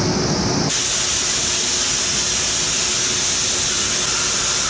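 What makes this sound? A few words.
waterfall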